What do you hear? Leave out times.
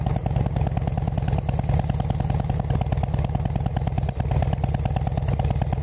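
2006 Harley-Davidson Road King Classic's V-twin engine through aftermarket Cycle Shack pipes, picked up by a helmet-mounted mic while riding.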